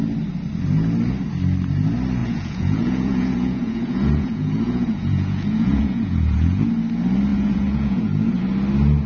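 Modified Daihatsu Taruna 4x4's four-cylinder engine revving up and down again and again as the off-roader pulls itself through slippery mud.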